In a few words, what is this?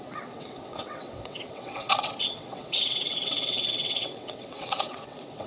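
birds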